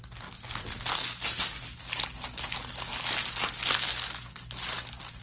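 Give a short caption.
A plastic storage bag crinkling and rustling as it is handled and packed away, in short irregular crinkles.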